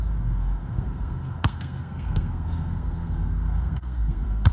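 A volleyball being played on grass: four sharp slaps of hands and forearms striking the ball, spaced about a second or more apart, over a steady low rumble.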